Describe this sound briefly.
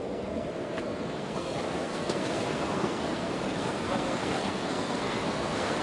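Rushing river whitewater heard from a kayaker's helmet camera while running a rapid, a steady dense wash of noise with paddle-stroke splashing.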